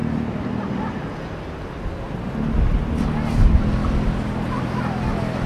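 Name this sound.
boat engine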